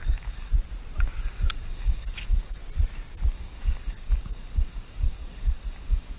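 Dull, low thumps repeating evenly at about two a second, picked up through the chest-mounted camera, with a few faint light clicks over them.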